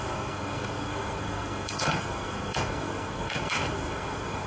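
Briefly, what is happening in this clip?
A Dyson Supersonic hair dryer being handled against a wall-mounted holder: a few light clicks and knocks, five in all.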